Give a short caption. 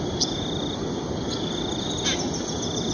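Wetland ambience: a steady high insect drone.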